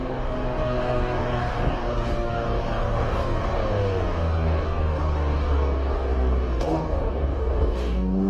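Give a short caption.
BMW M4 (F82) 3.0-litre twin-turbo straight-six heard at its tailpipes while driving: the engine revs up hard through quick dual-clutch upshifts, each a sudden drop in pitch.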